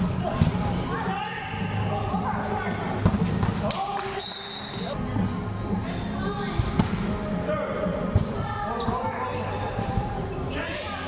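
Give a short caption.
Indoor volleyball rally: the ball is struck again and again with sharp slaps, players call out to each other, and shoes give brief high squeaks on the hardwood court floor.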